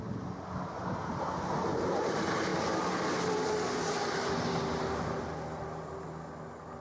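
A Class 171 Turbostar diesel multiple unit passes over the level crossing at speed. Its noise swells to a peak about two to four seconds in, then fades away. The crossing's alarm keeps sounding a steady tone underneath.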